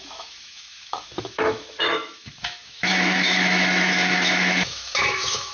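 A few knocks and clicks, then an electric mixer grinder runs for about two seconds and stops, grinding grated coconut and dried red chillies with water into a paste for a masala.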